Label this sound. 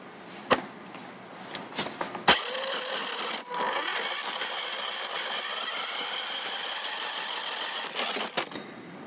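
RC car motor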